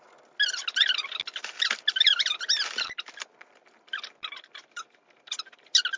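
High-pitched, squeaky chipmunk-like chatter: children's voices sped up in fast-forwarded footage, the pitch wobbling quickly, in several stretches with short pauses.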